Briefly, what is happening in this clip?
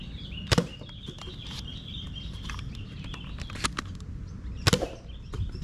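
Nerf Mega Talon foam-dart blaster firing at targets.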